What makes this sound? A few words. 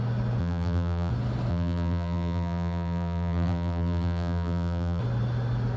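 bulldozer engine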